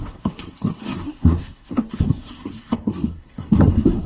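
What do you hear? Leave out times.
Irregular metal knocks, clunks and scrapes as the cocked internal assembly of a Tuff Torq K46 hydrostatic transaxle is rocked and worked to lift it out of its housing.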